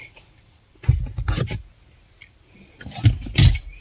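Rustling and knocking handling noises in two short clusters, about a second in and again about three seconds in, from someone moving around in a car seat.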